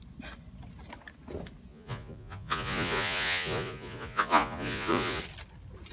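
Footsteps and the knocks and rubbing of a phone carried by hand while walking: scattered clicks and taps, with a louder rustle from about two and a half seconds in until about six.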